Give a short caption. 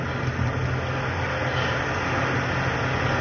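A steady low rumbling drone with a hiss over it, engine-like in character.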